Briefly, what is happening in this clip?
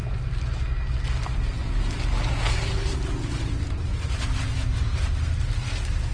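Wind buffeting an outdoor microphone.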